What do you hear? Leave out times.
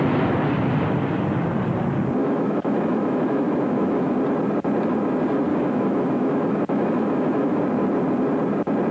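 Jet airliner taking off and climbing away: a continuous engine roar.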